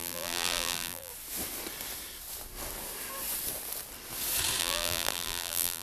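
Footsteps swishing and rustling through thick, dry swale grass tussocks, in uneven surges as the grass brushes against legs and clothing.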